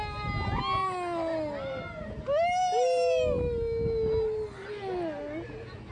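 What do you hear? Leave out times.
Young children's long, drawn-out wordless cries while riding a spinning ride.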